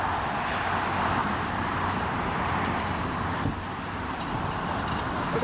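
Steady roar of engine noise, easing a little about three seconds in.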